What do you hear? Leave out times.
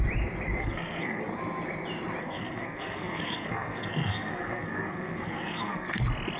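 Riverside forest ambience: a steady high insect drone with many short chirping calls repeating throughout.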